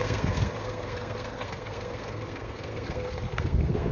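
1937 Chevrolet Master's overhead-valve inline six running at a steady idle, with wind buffeting the microphone near the end.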